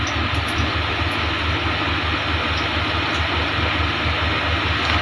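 A motor running steadily with a whirring hiss and a fast, regular low throb.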